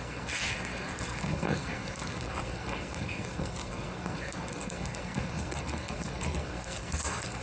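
Scissors snipping through a thin plastic zip-top sandwich bag, the bag crinkling as it is handled; faint.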